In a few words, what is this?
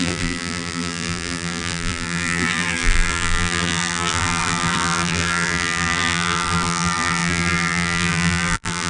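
toy train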